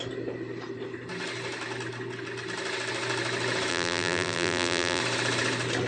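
Industrial sewing machine stitching binding tape onto the edge of stretch swimsuit fabric. It runs steadily from about a second in until about a second before the end, over a steady low hum.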